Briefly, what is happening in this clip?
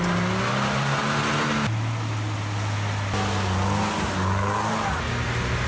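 Off-road 4x4 engines, among them a Nissan Patrol and a UAZ-469, revving and labouring as they drive through deep mud, the pitch rising and falling with the throttle.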